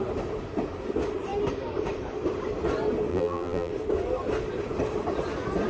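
Steam-hauled excursion train behind 2-8-0 locomotive 3716 running, heard from aboard: a steady rumble with a sustained tone and sharp rhythmic beats about twice a second.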